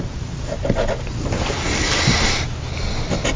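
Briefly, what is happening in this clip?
Medium steel nib of a Wing Sung piston-fill fountain pen scratching across paper in a run of short writing strokes.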